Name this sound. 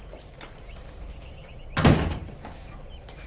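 door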